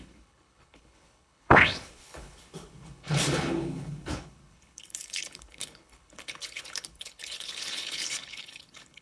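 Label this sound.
pouring liquid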